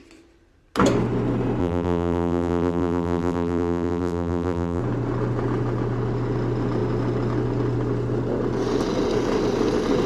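Drill press motor running with a steady hum, starting abruptly about half a second in. Near the end a 1/4-inch brad point bit bores into a walnut board, adding a higher cutting hiss.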